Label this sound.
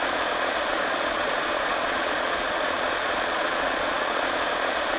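static noise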